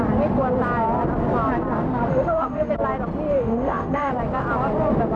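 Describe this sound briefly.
A woman speaking Thai, with steady low background noise under her voice.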